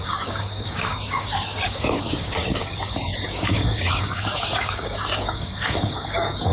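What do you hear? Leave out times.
A pit bull-type dog eating: open-mouthed chewing and smacking, with a steady run of wet, irregular clicks and slurps.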